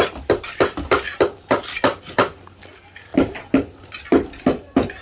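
Repeated hard knocks, about three a second, with a short pause midway: steady striking blows, like a tool hitting a hard surface.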